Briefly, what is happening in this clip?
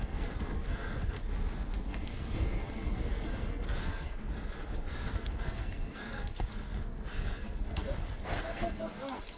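Wind on the microphone and mountain bike tyres rumbling over a dirt forest singletrack, with the bike rattling.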